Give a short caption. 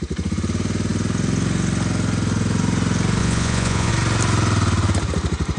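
Honda Foreman ATV's single-cylinder four-stroke engine running as it is driven slowly, its pitch and loudness rising and falling with the throttle.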